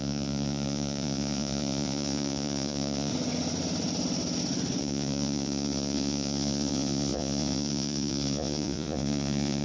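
A motorcycle engine running steadily and slowly growing louder, with a steady high whine above it and a few short knocks in the last few seconds.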